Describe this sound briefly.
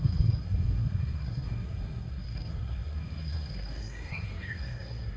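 Outdoor forest ambience.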